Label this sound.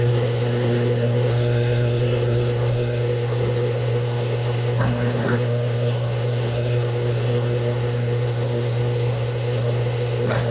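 washing machine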